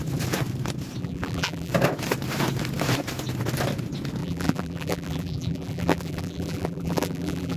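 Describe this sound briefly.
Plastic protective packaging being handled and unwrapped: bubble wrap and an inflatable air-column bag crinkling, with many irregular sharp crackles.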